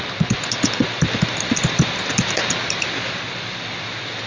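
Typing on a computer keyboard: a quick, irregular run of faint key clicks for about three seconds, then two faint clicks near the end.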